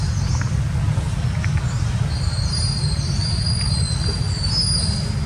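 Outdoor forest ambience: a steady low rumble under high-pitched insect buzzing. The buzzing swells from about two seconds in and fades near the end.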